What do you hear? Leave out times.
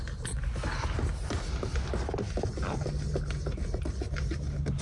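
Light handling noises: fingers working the plastic lid and straw of a smoothie cup, with scattered small clicks and scratches.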